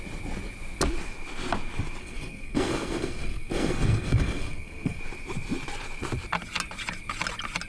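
Fabric rustling with clicks and knocks as privacy curtains are fitted to a car's side windows, busiest about two and a half seconds in and again near the end. A steady high-pitched tone runs underneath.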